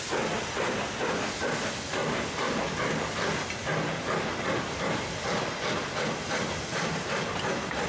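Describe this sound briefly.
Steam locomotive pulling away with a goods train.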